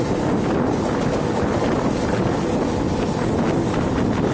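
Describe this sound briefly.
Wind buffeting the microphone at the open doorway of a moving Mumbai suburban electric train, over the train's steady rumble along the tracks. The sound is loud and unbroken.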